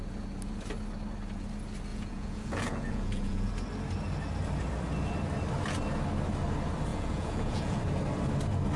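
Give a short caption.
Engine of a military troop-carrying vehicle running, with sharp clicks and knocks of gear and weapons as soldiers board through the rear.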